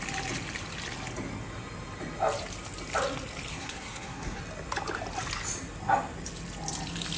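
Water poured from a plastic mug onto potted plants, splashing over leaves and soil, with a few brief louder sounds about two, three and six seconds in.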